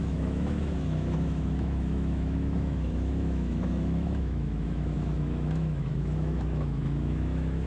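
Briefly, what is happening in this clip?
Polaris RZR side-by-side's engine running steadily under the driver, its pitch rising and dipping a little with the throttle as it works along a rocky trail.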